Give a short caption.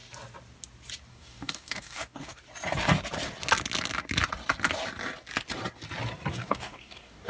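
A self-adhesive patch sheet being handled and wrapped around a cast iron drain pipe with rubber-gloved hands.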